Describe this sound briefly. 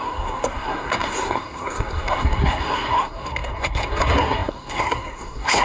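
RC rock crawler working over rock: a faint electric motor whine that wavers in pitch with the throttle.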